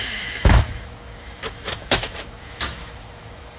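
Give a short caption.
Hobby knife cutting and scraping through the tape on a cardboard parcel, with clicks and rustles as the box is handled.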